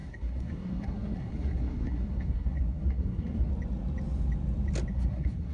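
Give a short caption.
Car interior sound while driving.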